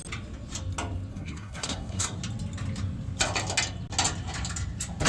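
Scattered light metallic clicks and clinks of an adjustable wrench and bolts on a steel swing frame during assembly, with two short scraping rustles, one about three and a half seconds in and one near the end.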